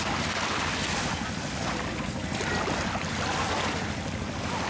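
Wind buffeting the microphone over small waves washing onto a shallow sandy shore, the wash swelling and easing a few times.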